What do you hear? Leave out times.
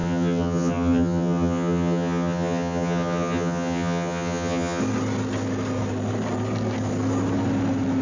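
Heavy diesel engine of a tracked logging machine running steadily under light load as the machine moves on a trailer, its pitch wavering slightly.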